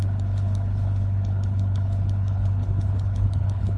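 Motorboat engine running steadily, a loud, unchanging low drone.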